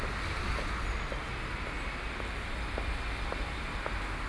Kongjiang Road, Yangpu District - Walking on the road
Walking on the road, Follow the footsteps, Line through a variety of shops, Traffic Sound, Binaural recording, Zoom H6+ Soundman OKM II